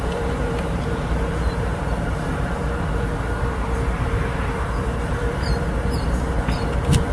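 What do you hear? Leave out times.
GE ES44C4 diesel locomotive's V12 engine running as the train rolls slowly, a steady low rumble with a steady hum over it. Short high chirps come and go.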